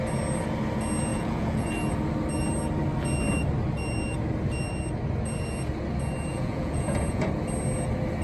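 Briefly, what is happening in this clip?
Concrete mixer truck's diesel engine running steadily, with a reversing alarm beeping at an even pace over it.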